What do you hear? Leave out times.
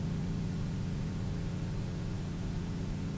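Steady electrical hum of several low tones under a constant hiss, unchanging throughout.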